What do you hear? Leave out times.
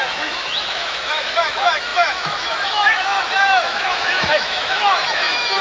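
Basketball arena crowd noise during live play, with sneakers squeaking sharply on the hardwood court again and again and an occasional ball bounce.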